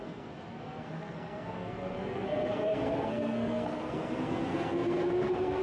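Seibu 6000 series electric train pulling out past the platform: the whine of its traction motors climbs slowly in pitch as it accelerates, and the running noise grows steadily louder.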